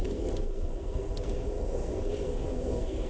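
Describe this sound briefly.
Steady rumble of trains running on the rails as a freight train passes alongside on the next track.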